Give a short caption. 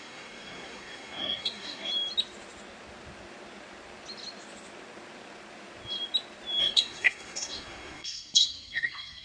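Common nightingale singing.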